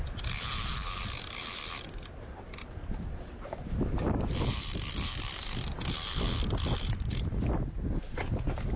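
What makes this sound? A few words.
fishing reel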